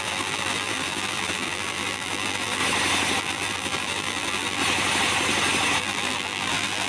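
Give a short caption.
Bandsaw sawmill running steadily as it saws an acacia log: a constant, even drone with several held tones under a hiss of cutting.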